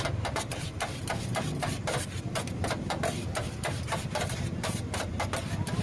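A knife and a spatula clacking rapidly against a flat metal griddle as shawarma chicken and vegetables are chopped and mixed, about five strikes a second, over a steady low hum.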